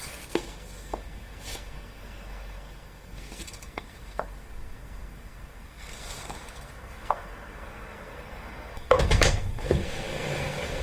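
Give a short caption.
Makita KP0800ASP electric hand planer running with a high whine whose pitch sags and wavers as a board is fed past its blades under load.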